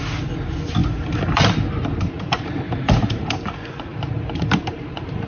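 Scattered clicks and knocks of small engine parts and tools being handled and set down on a metal workbench, with two sharper knocks about one and a half and three seconds in.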